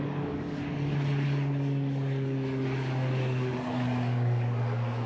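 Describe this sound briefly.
Cessna 425 Conquest I twin turboprop, its Pratt & Whitney PT6A engines at takeoff power as it lifts off and climbs away.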